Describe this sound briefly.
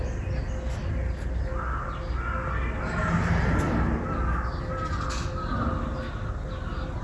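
A long run of short, bird-like calls, many in a row, over a steady low hum.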